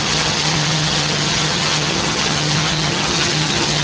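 Steady rain falling, a constant even hiss, with a faint low hum that comes and goes.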